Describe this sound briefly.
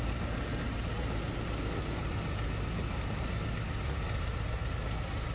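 Bagger motorcycle engine running steadily at low speed, close up, settling to idle as the bike comes to a stop.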